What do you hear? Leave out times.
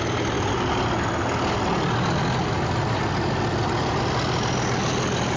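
Two Class 37 diesel-electric locomotives, each with an English Electric 12CSVT V12 engine, working hard as they pull a train away, the thrash of their engines heard from the carriages behind. A high steady whistle sits above the engine drone.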